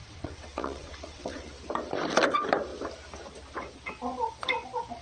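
Red fox gekkering: a run of rapid sharp clicks and short stuttering chattering calls, the calls bunched together in the second half.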